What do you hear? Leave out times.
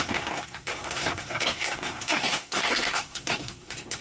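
Close handling noise of wires being twisted together by hand.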